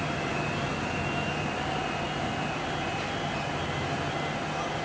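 X'trapolis 100 electric multiple-unit train running slowly into the platform: a steady rumble of the train with faint steady whining tones above it.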